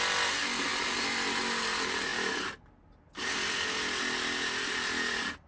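Small battery-powered carving saw cutting into a pumpkin. It runs in two spells, with a short pause about three seconds in.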